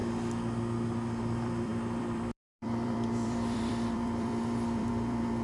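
Steady background hum of the voice recording, holding a few steady low tones, with no speech over it. It drops out to complete silence for a split second about halfway through.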